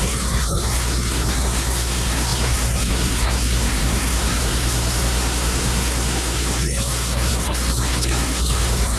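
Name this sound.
electrical hiss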